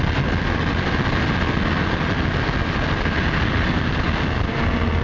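Yamaha YZF-R1's inline-four engine running steadily at highway cruising speed, mixed with heavy wind rush on the microphone.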